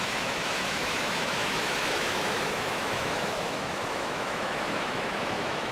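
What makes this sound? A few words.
ocean surf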